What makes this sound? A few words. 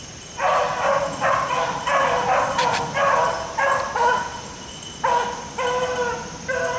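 beagle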